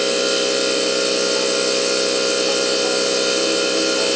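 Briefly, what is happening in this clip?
Steady mechanical drone of a running machine, a constant hum with several fixed tones that does not change.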